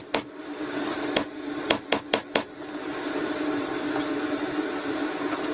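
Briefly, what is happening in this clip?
Hammer blows ringing on a handled top tool held on red-hot wrought iron on the anvil, in quick runs of about four to eight strikes with short pauses between, over a steady hum.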